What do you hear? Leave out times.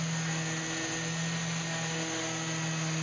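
Festool half-sheet orbital sander running on a hardwood door frame, a steady hum whose pitch wavers slightly as it is pushed back and forth across the joint, with the hiss of a dust extractor drawing through its hose.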